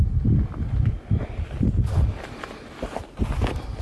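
Footsteps of a person walking over dry, rocky forest ground, several uneven steps, louder in the first half and fainter toward the end.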